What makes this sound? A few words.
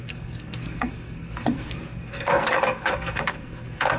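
hand tools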